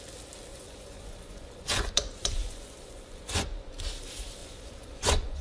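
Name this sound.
slime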